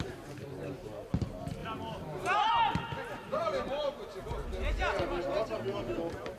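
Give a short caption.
Voices calling and talking around an outdoor football pitch, unclear as words.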